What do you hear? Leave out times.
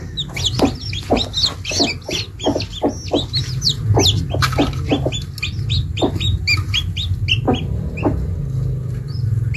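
Newly hatched chicks peeping: many short, high calls in fast runs, overlapping from several birds.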